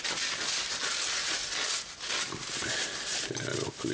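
Workbench handling noise: a rag rubbing on greasy gloves and small clicks and scrapes of metal parts as the rotary hammer's gearbox housing is handled. Near the end there is a short, low grunt-like voice sound.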